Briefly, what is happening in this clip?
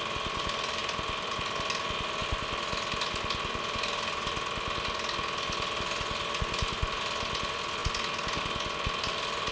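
Film projector running.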